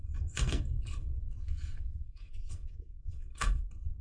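Stiff foil-finish Panini Revolution basketball cards being flipped through by hand: a series of short slides and flicks of card against card, the sharpest about half a second in and near the end.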